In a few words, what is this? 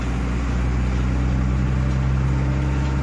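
truck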